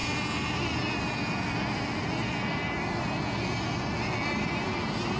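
Several radio-controlled race boats' engines running at high revs, a steady buzz made of several pitches that waver up and down.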